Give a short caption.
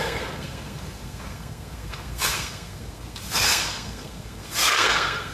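A man breathing hard during a set of barbell front squats.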